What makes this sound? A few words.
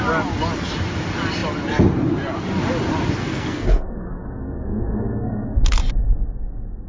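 thunder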